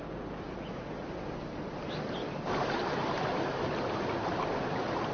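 Mountain stream rushing over rocks: a steady noise of flowing water that turns louder and brighter about two and a half seconds in.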